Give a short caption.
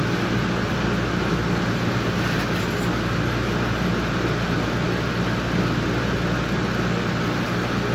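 MBTA Green Line light-rail car running into its last stop.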